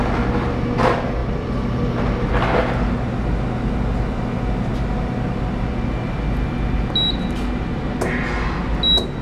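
CEM Mars microwave reactor running a heating cycle with a steady low hum. Near the end come two short high beeps from its keypad, the second louder, as the run is stopped and the unit goes back to its method menu.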